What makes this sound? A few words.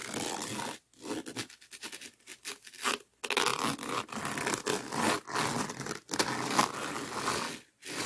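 diamond painting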